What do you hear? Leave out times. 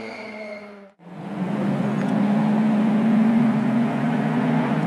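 Rally car engine pulling away and fading, its revs rising and falling. After a sudden break, another rally car's engine is heard approaching, holding steady high revs.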